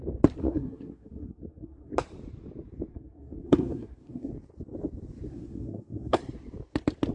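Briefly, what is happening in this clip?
A Dominator 'Essential Firework' 500-gram, 40-shot fireworks cake firing.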